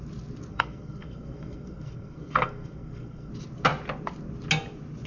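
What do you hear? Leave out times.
Gloved hands pressing sticky dough pieces into a metal bundt pan: soft handling noises with a few scattered light taps and clicks against the pan.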